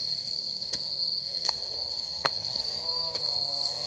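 A steady, high-pitched drone of insects (crickets or cicadas) in the forest, with a few sharp footsteps on the stony path. About three seconds in, a long, wavering call joins in and carries on.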